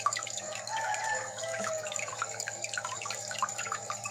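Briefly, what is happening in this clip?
Aquarium water bubbling and trickling steadily, a dense patter of small splashes over a constant low hum.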